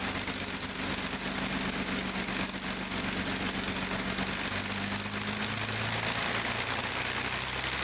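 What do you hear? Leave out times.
P-51D Mustang's Packard Merlin V-12 engine running at low power on the ground, a loud steady roar with shifting low tones.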